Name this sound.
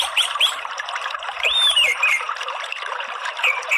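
thrush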